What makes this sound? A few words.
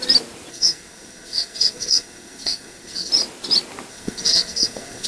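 swallow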